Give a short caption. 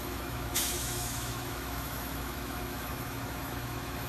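Metra diesel locomotive and train standing at a station platform, the engine running with a steady low drone.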